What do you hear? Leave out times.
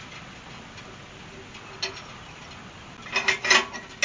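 Scattered small metal clicks and clinks from a hand-held brake-line flaring tool being worked and handled.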